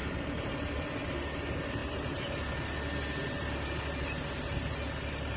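John Deere tractor's diesel engine running steadily as the tractor drives along, heard from the driver's seat.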